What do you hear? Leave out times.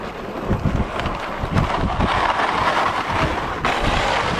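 Wind buffeting the microphone in rumbling gusts.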